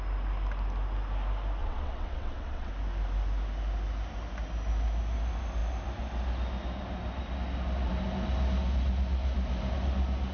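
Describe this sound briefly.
Europorte Euro 4000 diesel locomotive approaching and passing, its EMD two-stroke V16 engine giving a loud low throb.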